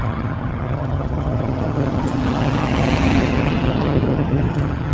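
Wind buffeting the microphone, a low rumble that swells about two seconds in and eases off near the end.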